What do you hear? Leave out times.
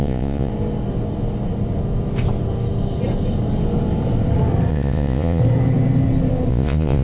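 Inside a MAN NL313F CNG city bus as it pulls away.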